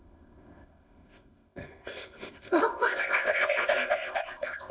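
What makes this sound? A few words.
laughter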